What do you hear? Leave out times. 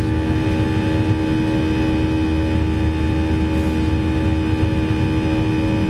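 The IAE V2500 turbofan of an MD-90 at takeoff thrust during the climb-out, heard inside the cabin right beside the rear-mounted engine. It runs loud and steady: a deep rumble under a hum and several high, steady whining tones.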